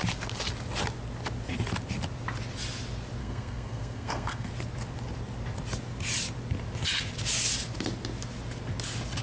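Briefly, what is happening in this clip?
Hands stretching and pulling a soft, fluffy white slime, giving scattered quiet crackles and small tearing sounds. Later the hands pick up the plastic slime tub and a paper card.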